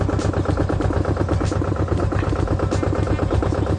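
Tractor engine running steadily to supply air to a pneumatic olive harvester, with a fast, even mechanical clatter over it.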